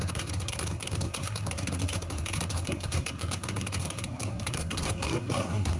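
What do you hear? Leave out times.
Engine idling steadily with a low hum.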